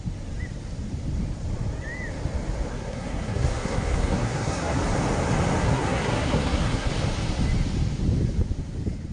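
Ocean surf rushing steadily, swelling toward the middle and fading out at the end.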